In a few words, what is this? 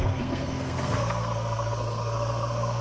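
engine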